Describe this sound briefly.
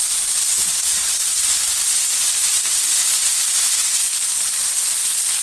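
Beef burger patties sizzling steadily on a griddle plate over a charcoal kettle grill, a continuous high hiss of fat frying as cheese slices melt on top.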